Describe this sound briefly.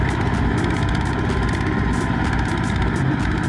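Single-cylinder diesel engine of a two-wheel walking tractor running steadily under load as it drags itself and its trailer out of sticky mud.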